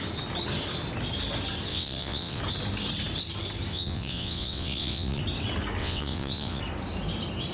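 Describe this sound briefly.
Many small caged finches chirping at once: a busy chorus of short, high, overlapping chirps and calls that never lets up.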